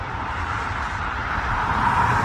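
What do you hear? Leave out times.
Jet aircraft engines roaring.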